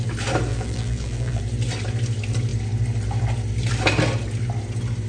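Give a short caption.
Dishes being washed by hand at a kitchen sink: tap water running steadily over a constant low hum.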